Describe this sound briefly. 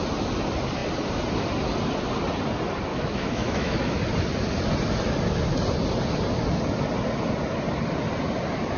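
Atlantic Ocean surf breaking close in and washing up over the sand: a steady rush of water that swells and eases slowly.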